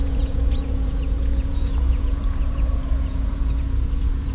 On the eastern shore of the Etang des Vaccarès at noon. In between various sounds of cars and motorbikes passing on the gravel road behind, sounds of waves and calls of the distant flamingoes can be heard. Binaural recording. Artificial head microphone set up on some rocks on the shore, about 3 meters away from the waterline. Microphone facing west. Recorded with a Sound Devices 702 field recorder and a modified Crown - SASS setup incorporating two Sennheiser mkh 20 microphones.
France métropolitaine, France